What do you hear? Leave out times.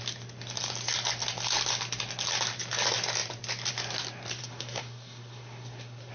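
Foil wrapper of a Panini Contenders football card pack being torn open and crinkled.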